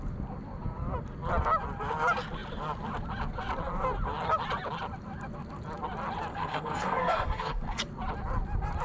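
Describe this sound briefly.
A flock of Canada geese honking on and off, the calls overlapping.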